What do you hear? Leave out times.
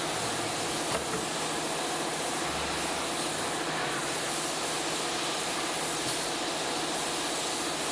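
Automatic-tool-change CNC router spindle running and cutting wood, a steady loud hiss of the bit in the board over machine hum.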